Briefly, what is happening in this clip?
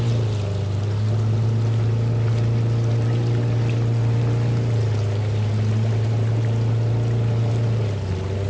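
A small open boat's outboard motor running steadily under way, with its pitch shifting slightly a few times.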